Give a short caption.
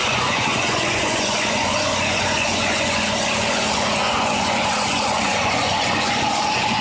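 Small engine running steadily at high speed, spinning a raised wheel with nothing in contact with the ground.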